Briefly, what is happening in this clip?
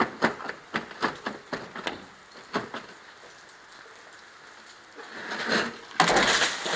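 A wooden plank knocking icicles and ice off a roof edge: repeated sharp cracks and clinks of ice breaking and shards falling, coming in clusters.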